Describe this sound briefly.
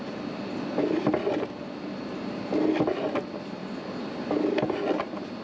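Fiat 124 Spider electric wiper motor running.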